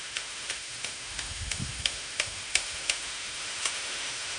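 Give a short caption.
Machete blade striking a cut bamboo cane as the side shoots are trimmed off.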